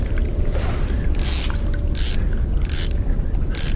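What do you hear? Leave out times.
Spinning reel clicking like a ratchet.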